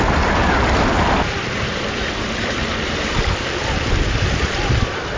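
Creek water running over rocks, a steady rush that drops to a softer level a little under one and a half seconds in.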